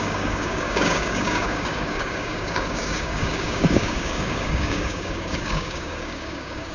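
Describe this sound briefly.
Türk Fiat 70-56 tractor's diesel engine running under load while its PTO-driven rotary mower spins, cutting dry wheat stalks, with a high whirring hiss over the engine.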